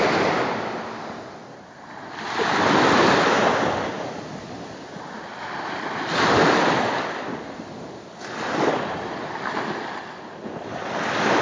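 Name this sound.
ocean waves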